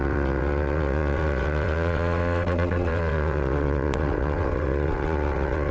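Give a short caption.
Bajaj Pulsar NS200's single-cylinder engine through an aftermarket Akrapovic slip-on exhaust while riding.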